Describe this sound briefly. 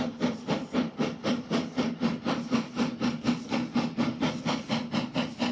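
Exhaust beats of an industrial six-coupled saddle-tank steam locomotive working a passenger train.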